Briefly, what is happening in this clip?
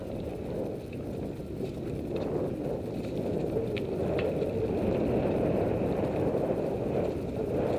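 Mountain bike rolling along a dirt singletrack: a continuous rumble and rattle of tyres on the trail and the bike shaking over bumps, with a few sharp clicks.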